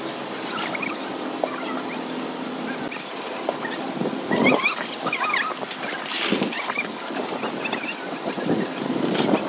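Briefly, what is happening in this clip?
Wet concrete being spread by hand, with shovels and rakes scraping and slopping through it, against scattered knocks.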